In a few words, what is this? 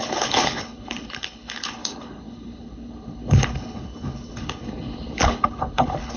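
foil wrapper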